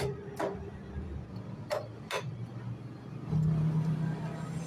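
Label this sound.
knocking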